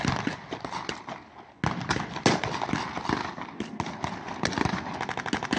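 Rapid small-arms blank fire from World War II–style rifles in a reenactment skirmish: many sharp shots in quick, overlapping succession. The firing eases about one and a half seconds in, then resumes with a loud shot and continues.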